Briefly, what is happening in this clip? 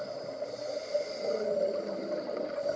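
Scuba breathing through a regulator, heard underwater from the diver holding the camera.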